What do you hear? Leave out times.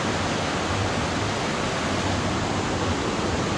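Steady, unbroken rushing of a waterfall and its stream cascading over large boulders.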